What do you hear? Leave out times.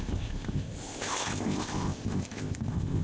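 Wind buffeting the microphone in heavy, gusty rumbles, over the handling rattle of a baitcasting reel being cranked to retrieve a hooked fish.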